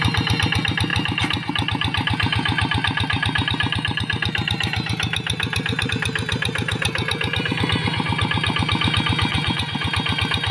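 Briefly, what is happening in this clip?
Kubota-engined two-wheel hand tractor's single-cylinder diesel running steadily with a rapid, even beat of firing strokes while it pulls a plough through dry paddy soil.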